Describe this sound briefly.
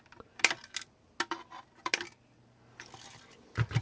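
Irregular plastic clicks, knocks and metal tool clatter as a battery charger's plastic case and cord strain relief are pried apart with a screwdriver and pliers.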